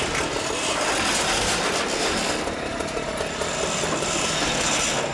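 An engine running steadily, a loud, even drone with no changes in pace.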